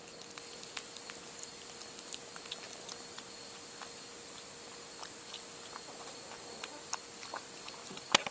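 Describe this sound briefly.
Siamese kitten lapping raw egg from a bowl: small, irregular wet clicks of its tongue and mouth.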